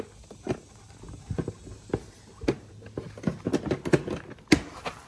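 Hands working behind an ATV's plastic fender to refit the air box intake: irregular plastic knocks, clicks and rattles as the parts are pushed and flexed into place, with one sharp knock near the end.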